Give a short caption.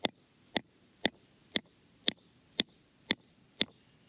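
Claw hammer driving a steel wedge anchor into a drilled hole in concrete.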